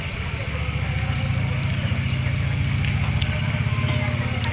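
A small engine running steadily at idle, a low pulsing hum, with night insects trilling steadily in the background.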